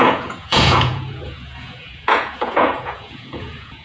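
Gas stove burner lit with a hand-held spark gas lighter: a sharp click about a second in as the burner catches, then two more lighter knocks a little later.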